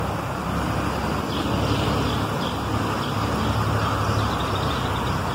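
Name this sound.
cicada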